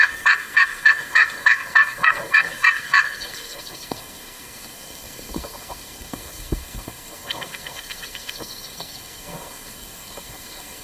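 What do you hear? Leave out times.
Hand-held friction turkey call (pot call) worked with a striker. One loud sweeping note.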